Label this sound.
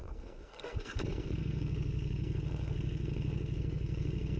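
motorcycle engine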